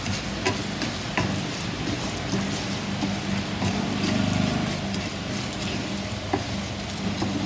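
Raw white rice frying in a little oil in a frying pan, a faint steady crackle as it browns, with a wooden spoon stirring and scraping it and a few sharp taps on the pan. A low steady hum runs underneath.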